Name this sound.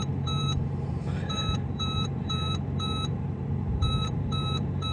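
warning chime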